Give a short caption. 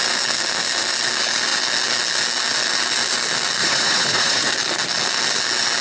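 Flux-core wire welder (Harbor Freight Chicago Electric 90-amp) arc crackling steadily and evenly while laying a continuous bead.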